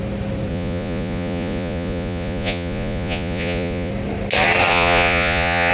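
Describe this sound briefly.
Cordless Wahl hair clipper handled with a few small clicks.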